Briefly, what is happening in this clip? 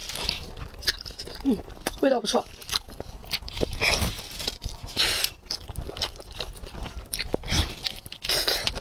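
Close-miked eating of a whole roast chicken: meat being bitten, pulled off the bone and chewed, with many short wet mouth clicks throughout.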